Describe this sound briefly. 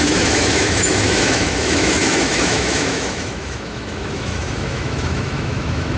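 Nissan Diesel CDA260 truck's six-cylinder turbo-intercooled diesel engine running as the truck drives slowly up.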